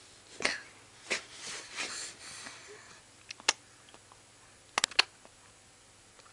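Scattered soft smacks and wet clicks of a baby eating puréed apple off a plastic spoon, with a short breathy sniff between them and a quick pair of clicks about three-quarters of the way through.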